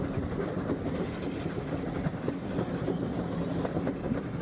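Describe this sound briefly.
An LNER A4 streamlined steam locomotive standing and hissing steam.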